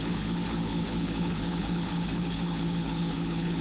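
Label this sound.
race car engine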